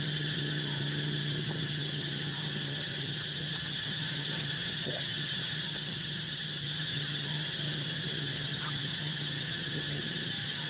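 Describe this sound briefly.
Steady high insect chorus droning without a break.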